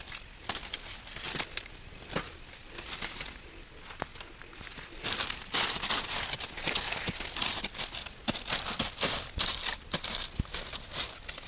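Dry bamboo leaves and stems crackling and rustling as they are handled and pushed aside. The snaps and crackles get much busier and louder about halfway through.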